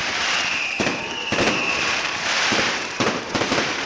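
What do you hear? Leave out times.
Amateur fireworks going off overhead: dense crackling and popping with many sharp bangs.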